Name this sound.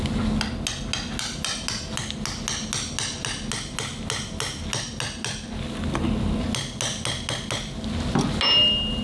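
mallet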